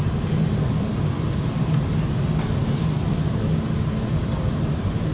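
Steady low room hum, with a couple of faint clicks near the start.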